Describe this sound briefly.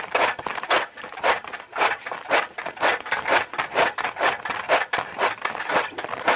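Hand-cranked chaff cutter chopping green fodder: the blades on its flywheel slice the fed bundle in a fast, even rhythm of chopping strokes that runs without a break.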